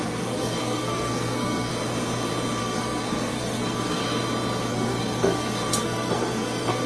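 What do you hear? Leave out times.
Steady low electrical hum with a faint hiss.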